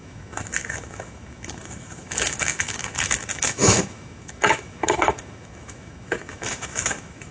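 Plastic Shopkins toy packaging being torn open and crinkled by hand, in scattered bursts, with a few louder sharp crackles around the middle.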